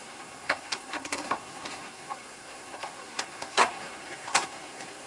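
Photographic enlarger lens being turned by hand, giving a run of small, irregular clicks, with two louder ones near the end.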